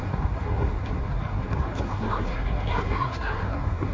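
Outdoor tennis court ambience: a steady low rumble with indistinct voices, and a few faint knocks that fit tennis balls being hit during a doubles rally.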